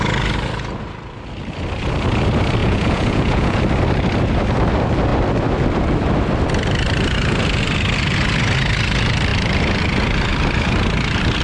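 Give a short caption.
Rental go-kart's single-cylinder Honda engine running hard around the track, mixed with wind rush.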